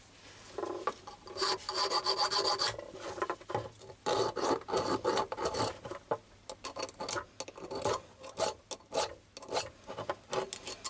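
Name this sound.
hand file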